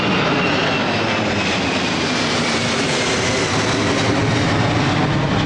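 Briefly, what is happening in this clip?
Boeing 747-400ER's four General Electric CF6-80C2 engines at takeoff power as the jet climbs out and passes overhead.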